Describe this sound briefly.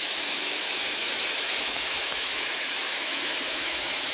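Roco H0 model trains running at speed on the layout's track, a steady rushing hiss of wheels and motors.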